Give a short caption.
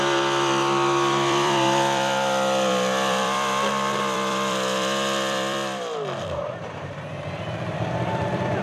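A 485-cubic-inch Chevrolet V8 in a Pro Stock 4x4 pulling truck, held at high revs.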